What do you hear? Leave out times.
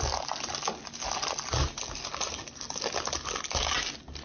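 Plastic film being torn and crinkled off a perfume box.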